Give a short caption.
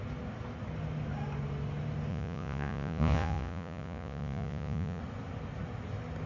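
CAT hydraulic excavator's diesel engine running steadily, its note swelling under hydraulic load several times as the arm works.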